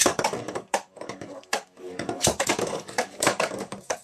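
Beyblade launch and battle: a ripcord zips through the launcher, then the spinning tops clash against each other and the plastic stadium walls in a rapid, irregular run of sharp clicks and knocks, until one is knocked out of the stadium.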